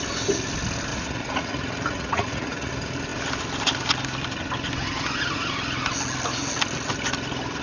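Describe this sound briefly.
Boat engine running steadily at low revs, with scattered small clicks and knocks over it.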